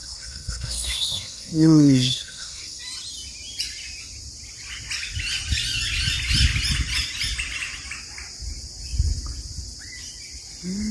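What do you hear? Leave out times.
Birds chirping and chattering over a steady high drone.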